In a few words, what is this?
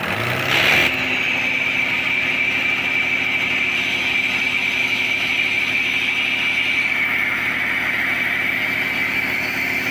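diesel engine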